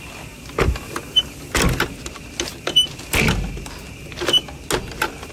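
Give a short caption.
A series of knocks and clunks as someone handles the cab door of a Komatsu PC110 excavator and climbs down out of the cab.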